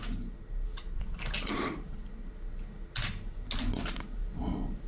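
Computer keyboard being typed on slowly: a handful of separate keystrokes, a second or so apart.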